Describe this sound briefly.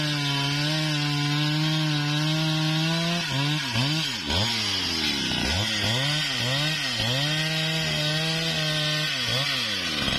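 Husqvarna 395XP two-stroke chainsaw running at high revs while its bar cuts through a sengon tree trunk.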